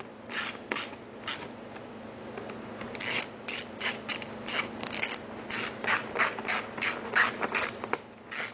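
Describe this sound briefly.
Hand ratchet clicking in runs of strokes as it drives screws into the splash shield's retaining clips.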